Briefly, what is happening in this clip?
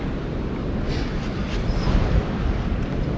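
Wind buffeting the microphone over sea water lapping around a kayak hull, with a few faint clicks and knocks scattered through.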